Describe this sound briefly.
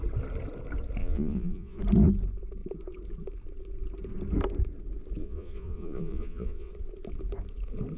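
Water noise picked up by a snorkeller's action camera as it goes under the surface.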